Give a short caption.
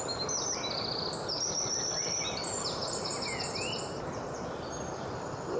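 Early-morning forest birdsong: songbirds sing in bursts of high, quick phrases.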